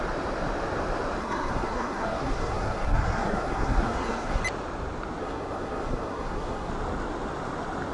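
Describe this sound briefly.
Fast, high river water rushing over rapids.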